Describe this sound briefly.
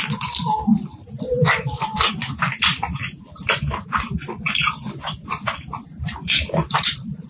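Close-miked eating by hand: wet, sticky clicks and smacks from fingers kneading rice with chicken curry, and from chewing mouthfuls, in a stream of short sounds at irregular intervals.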